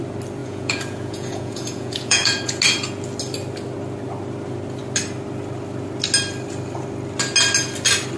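Metal spoon and fork clinking and scraping against a ceramic plate during a meal, in scattered clusters of clinks with the loudest group about two and a half seconds in. A steady low hum runs underneath.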